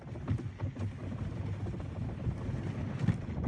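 Dog sled gliding over snow behind a running dog team: a steady low rumble from the runners, with wind buffeting the microphone and a few sharp knocks as the sled jolts.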